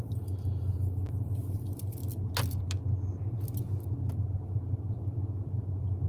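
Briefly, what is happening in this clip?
Vehicle engine running at a steady idle, a constant low hum heard from inside the cab, with a few faint light clicks.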